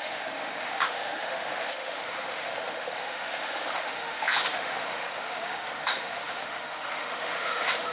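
Kubota tractor with a hydraulic sugarcane grab at work: a steady crackling rustle as the grab gathers cut cane, with about four sharp cracks or clanks spread through, the loudest a little before the middle.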